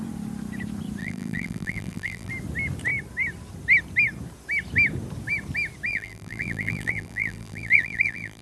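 A bird calling in a long, rapid series of short rising-and-falling notes, about three or four a second, over a low rumble.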